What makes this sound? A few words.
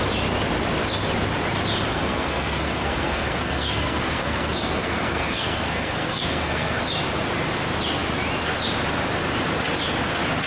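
bird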